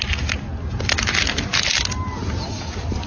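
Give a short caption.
Plastic snack wrapper crinkling and rustling in short bursts as a monkey grabs the packet and bites at it.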